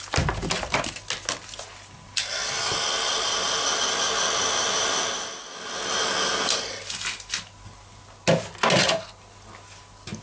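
Handheld craft heat tool drying gilding glue: it is switched on about two seconds in, and its fan runs with a steady blowing hiss and faint hum for about four seconds before it is switched off. Handling knocks come before it, and a couple of louder knocks come near the end.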